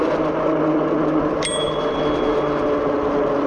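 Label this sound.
bicycle bell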